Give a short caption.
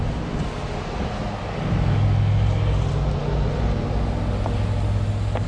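An ASV compact track loader's diesel engine runs steadily close by.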